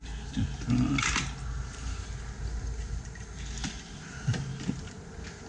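Objects being handled on a wooden shelf: a sharp double knock about half a second in, then a few softer knocks, over a low handling rumble.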